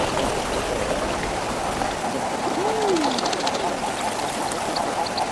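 A dense flock of common eiders calling: a steady hubbub of many birds, with drawn-out cooing calls that rise and fall in pitch, one clearer than the rest about two and a half seconds in.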